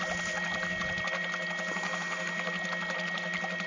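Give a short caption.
Torqeedo electric outboard motor on an inflatable kayak, running at a steady speed: a steady high whine over a low hum.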